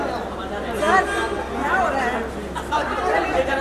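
Indistinct chatter of several people talking over one another, with a low steady hum beneath.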